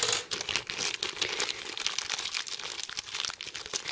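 Small clear plastic zip-lock bag crinkling continuously as hands turn and squeeze it, with its bagged metal mounting standoffs and small parts shifting inside.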